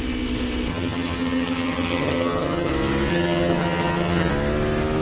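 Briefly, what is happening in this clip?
Aprilia Tuono V4 1100's V4 engine, on a Gabro Stage 3 tune, pulling hard under riding load.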